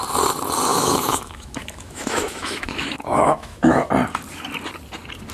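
Long slurping sips of a drink from a paper cup, followed about halfway through by several short, throaty gulps and exhales.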